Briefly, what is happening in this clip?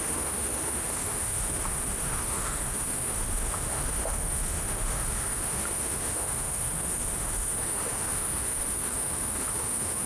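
A steady, high-pitched chorus of insects chirring over gently lapping water.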